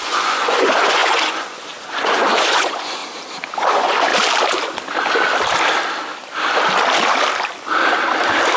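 Footsteps through wet reeds and marsh grass at the water's edge, a swish of vegetation with each step, roughly once a second.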